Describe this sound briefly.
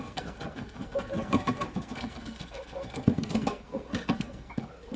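Utility knife blade scraping the perished old surround off the rim of a 10-inch speaker's metal basket: rough, irregular scraping and scratching with many sharp clicks.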